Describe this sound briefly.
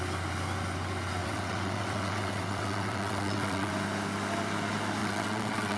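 Komatsu D53P crawler bulldozer's diesel engine running steadily at work.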